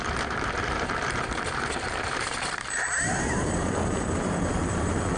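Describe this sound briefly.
Brushless electric motor and propeller of an E-flite Timber RC plane, heard from on board with wind rush. It runs as a steady hum that shifts in pitch with the throttle.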